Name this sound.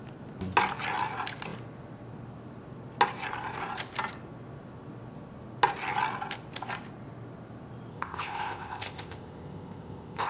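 spoon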